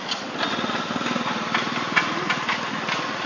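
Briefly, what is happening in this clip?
A small engine running steadily, with a few sharp clicks on top.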